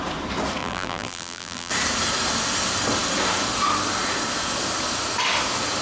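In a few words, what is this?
carpet cleaner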